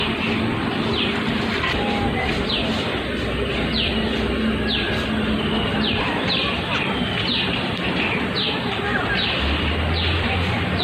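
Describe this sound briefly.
Small birds calling.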